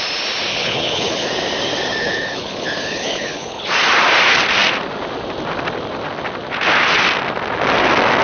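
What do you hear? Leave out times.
Wind rushing over the microphone during unpowered paraglider flight, with no engine running: a steady rush broken by about six loud gusts that buffet the microphone.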